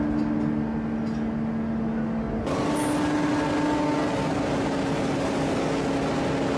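Large hydraulic forging press working a hot steel billet: a steady machinery hum of a few low tones. About two and a half seconds in, a loud hissing noise sets in suddenly on top of it and carries on.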